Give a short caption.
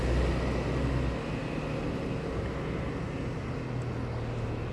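Road traffic: motor vehicle engines running nearby.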